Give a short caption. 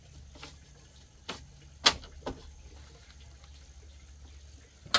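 Split bamboo slats knocking and clacking against each other as they are woven into a bamboo door panel: scattered sharp knocks.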